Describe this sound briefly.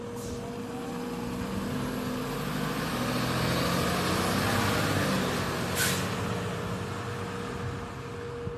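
Fire engine's diesel engine running as the truck pulls out of its bay.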